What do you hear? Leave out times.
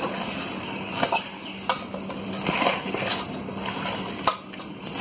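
A hand squishing and turning fish pieces in a wet chilli-masala marinade in a metal bowl, with irregular knocks and scrapes against the bowl. A steady low hum sits underneath.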